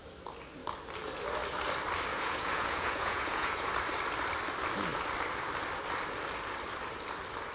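Audience applause in a large hall, starting about half a second in and slowly tapering off toward the end.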